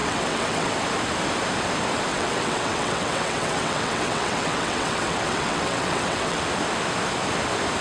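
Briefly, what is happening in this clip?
River water flowing, a steady even hiss with no breaks.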